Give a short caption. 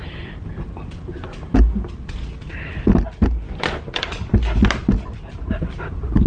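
Handling noise: a plastic treat bag rustling, with about half a dozen sharp knocks and thumps scattered through.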